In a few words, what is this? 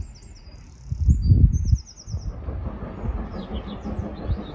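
bird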